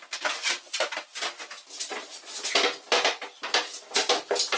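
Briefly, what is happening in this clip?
Dense, irregular clatter of knocks, bumps and scrapes from plywood cabinets and boards being handled and pushed against a wall.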